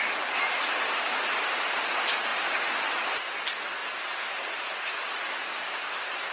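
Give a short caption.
Steady rain falling, an even hiss with scattered drips ticking.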